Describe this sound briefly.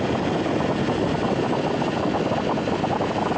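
Ultralight aircraft engine running steadily in flight, heard on board under a constant rush of wind noise.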